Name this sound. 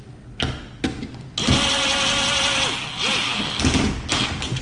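power screwdriver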